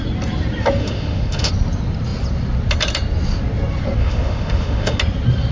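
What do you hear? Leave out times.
Allen key working the screws of a metal pedal bracket: faint, irregular small metallic clicks and ticks over a low steady rumble.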